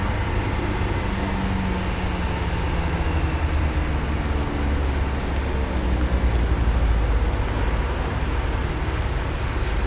Some distant and semi-loud thunder and rain recorded from my window. Lot's of cars driving by. Zoom H5, default X/Y module.
Manner-Suomi, Suomi, 9 July 2020